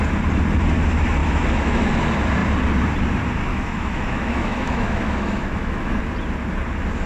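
Steady low rumble of an idling vehicle engine, heard from inside the cab.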